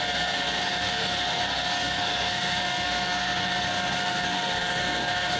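Table saw motor and blade running steadily with a constant whine. It sounds a bit noisy, which the owner suspects is the bearings or something inside the motor.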